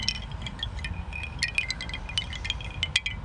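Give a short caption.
Bamboo wind chime knocked by hand.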